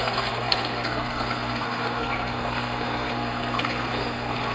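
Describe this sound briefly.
Aquarium air pumps humming steadily under the bubbling of air diffusers and the splash of filter water.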